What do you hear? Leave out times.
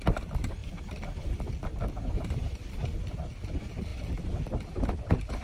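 Wind buffeting the microphone on a moving bicycle, a steady heavy rumble. Scattered knocks and rattles come through as the bike and its mesh basket jolt over a bumpy dirt track.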